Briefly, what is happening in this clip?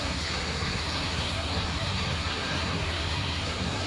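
Band sawmill running steadily, its drive and band blade giving a constant low hum while sengon logs are sawn.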